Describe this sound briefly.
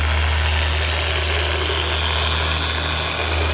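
Makita rotary polisher running a compounding pad over car paint for paint-correction compounding: a steady motor hum whose pitch steps up late on.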